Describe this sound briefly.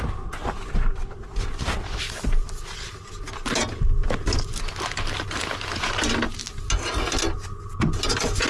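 Rummaging in a pickup truck's cab: rustling and scattered knocks as things on the floor are moved and leather work gloves are picked up, over a low steady hum.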